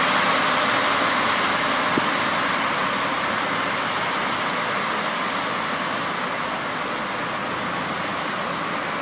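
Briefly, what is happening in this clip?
Diesel railcar train (KTR 8000 series) pulling away from the platform.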